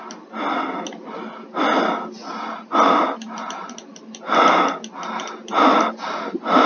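A person breathing heavily close to the microphone: about six loud, noisy breaths roughly a second apart, with a few faint clicks between them a little past the middle.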